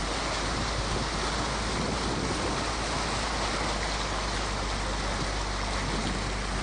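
Steady rush and splash of floodwater against the front of a vehicle driving through it, with a low hum underneath.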